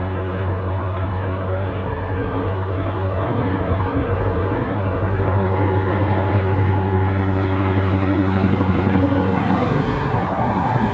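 Scania V8 truck engine passing at a steady speed, a deep, even drone that grows louder as the truck approaches and stays loud through the second half.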